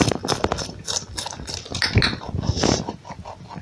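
A lop-eared rabbit chewing Chinese cabbage: quick, irregular crisp crunches, several a second.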